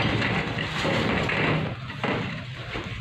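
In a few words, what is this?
curtain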